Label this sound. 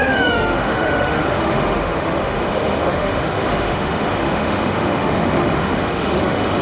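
cat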